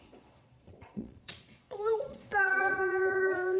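A child's voice singing briefly, ending in one long held note that stops just before the end.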